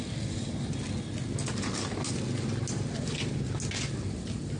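Scattered sharp clicks and taps of kitchen scissors and utensils, most of them between about two and four seconds in, over a low steady hum.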